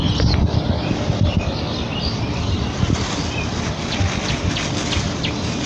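Dull low thuds and bumps from a hand-held camera being handled and moved through grass, several in the first second and a half and one about three seconds in, over faint bird chirps and outdoor background.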